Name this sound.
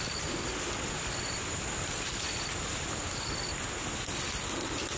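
wood fire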